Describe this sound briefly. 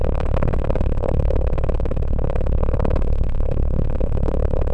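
Alouette II helicopter in flight: a steady loud run of turbine and rotor noise with a fast, even pulsing.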